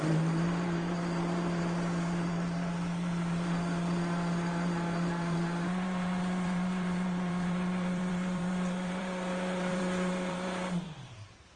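Stanley electric sheet sander running while sanding a wooden board, a steady motor hum. It starts right away, steps up slightly in pitch about halfway through, and is switched off near the end, winding down with a falling pitch.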